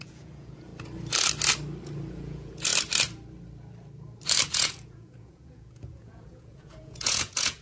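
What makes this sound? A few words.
electric screwdriver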